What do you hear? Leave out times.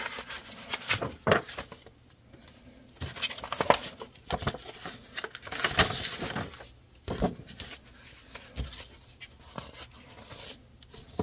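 Sheets of old paper brochures being leafed through and slid over one another on a pile: irregular rustling with soft slaps of paper.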